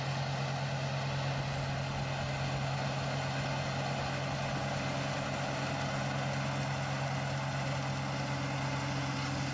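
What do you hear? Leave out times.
ISEKI rice combine harvester running steadily as it harvests.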